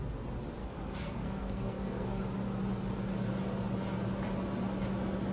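A steady, low mechanical hum with a constant tone, a little louder from about two seconds in, with a few faint taps.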